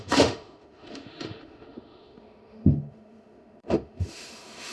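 Kitchen utensils, plastic spoons and a metal ladle, clacking against each other a few times as they are lifted out of a drawer. Near the end comes a soft, steady scrubbing hiss of a cloth wiping the drawer's wooden bottom.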